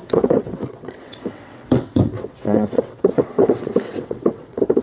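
Handling noise from a rubber heater hose and a hose cutter being moved about on a cardboard-covered bench: a run of soft, irregular knocks, taps and rustles, the loudest about two seconds in.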